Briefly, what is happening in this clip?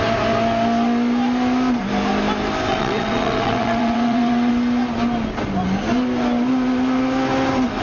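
Citroën C2 rally car's four-cylinder engine, heard loud from inside the cabin and held at high revs. Its pitch dips briefly several times between long steady pulls.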